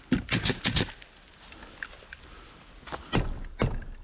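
Pneumatic stapler firing staples through the nailing flange of a vinyl siding outside corner post into the wall: four quick shots in the first second, then two more about half a second apart a little past the middle.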